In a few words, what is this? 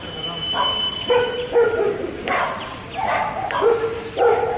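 animal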